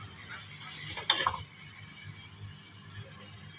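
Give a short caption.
A steel ladle scraping and clinking against the pressure cooker pot and a plate as fried chicken pieces are lifted out, in a dozen or so separate clinks, over the steady hiss of hot oil sizzling in the pot.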